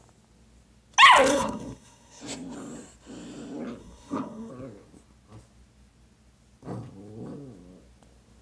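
Dalmatian puppy giving one sharp, high bark that falls in pitch about a second in, then play-growling in a few short bursts, with one more growl near the end.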